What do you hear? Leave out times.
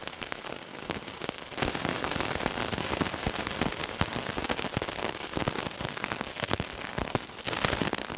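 Cassini Radio and Plasma Wave Science recording turned into audio: a dense crackle of dust grains striking the spacecraft as it crosses Saturn's faint Janus–Epimetheus ring, each impact vaporizing into a tiny cloud of plasma.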